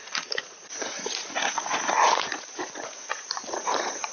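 Footsteps crunching irregularly through leaf litter and twigs on a woodland trail, over a steady high drone of insects.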